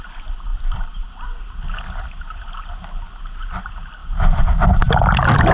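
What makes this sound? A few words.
water splashing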